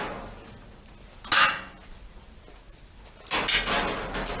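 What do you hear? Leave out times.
Sharp clattering knocks of an insect net's rim and pole striking a corrugated plastic roof panel and its frame.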